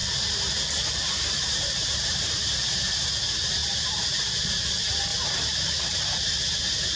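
Steady chorus of insects: a continuous high drone with no breaks, over a steady low rumble.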